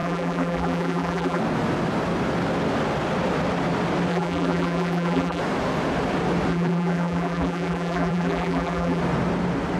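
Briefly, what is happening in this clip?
Steady rush of a car ferry's deck ventilation fans and machinery.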